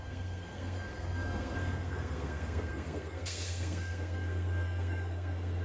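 VIA Rail passenger train passing close by, an F40 diesel locomotive followed by Renaissance coaches: a loud, steady low rumble of the train and its wheels on the rails. A steady high tone runs throughout, and a brief hiss comes about halfway through.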